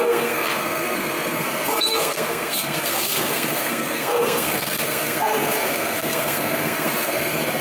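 Steady mechanical running noise in the background, with a few brief light knocks.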